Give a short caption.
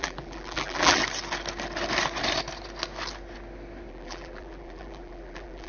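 Pieces of rough opal clicking and clattering against each other as fingers move through a pile of stones.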